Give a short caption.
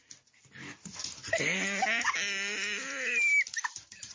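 Dogs play-growling and whining over a rope toy.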